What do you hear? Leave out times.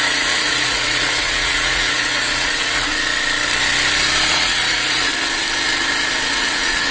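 Honda XR250's single-cylinder four-stroke engine running at a steady pace.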